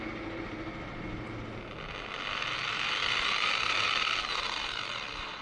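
Handheld electric orbital polisher-sander running with its pad against a paper plate. It grows louder about halfway through, then winds down and stops just before the end.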